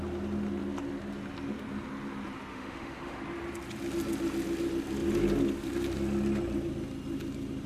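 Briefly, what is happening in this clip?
Abarth 500's turbocharged 1.4-litre four-cylinder exhaust.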